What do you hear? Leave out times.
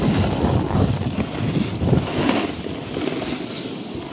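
Wind buffeting a phone's microphone: a loud, gusty rumbling rush.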